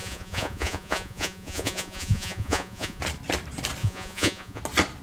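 A deck of tarot cards being shuffled by hand: an irregular run of quick, sharp card clicks and flicks, several a second, over a faint steady low hum.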